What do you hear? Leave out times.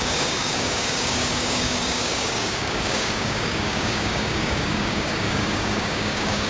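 Electric motor and propeller of an FMS Super EZ radio-controlled trainer plane in flight, heard from a camera on the plane under heavy wind rush over the microphone. A high motor whine rises and falls with the throttle.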